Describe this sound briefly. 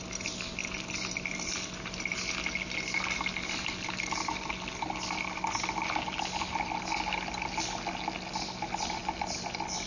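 Hot water poured in a thin stream from a kettle onto ground coffee in a paper filter of a pour-over dripper, trickling faintly with fine crackling as the grounds bloom and drip.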